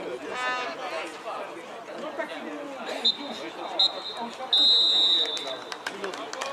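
Referee's whistle blown twice briefly and then once long, the signal for the end of the first half, over distant players' shouts and chatter.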